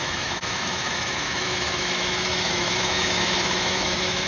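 Countertop blender running steadily at speed, its blades grinding raw peanuts with coconut milk into a smooth liquid.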